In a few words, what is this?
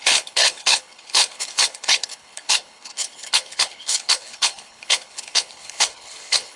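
grease gun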